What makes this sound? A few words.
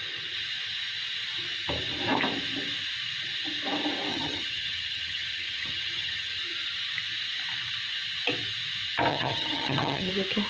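spoon stirring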